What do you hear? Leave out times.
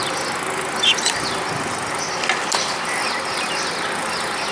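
Steady outdoor noise, with scattered faint high chirps and ticks.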